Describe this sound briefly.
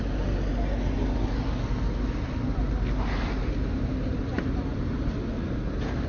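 Street ambience: a steady low rumble of traffic and wind on the microphone, with faint voices in the background.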